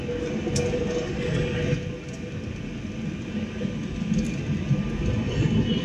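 Steady cabin noise inside an Airbus airliner on approach to landing: a low rumble of jet engines and airflow with a steady hum running through it.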